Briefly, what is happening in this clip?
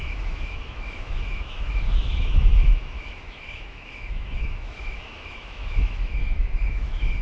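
Outdoor nature ambience.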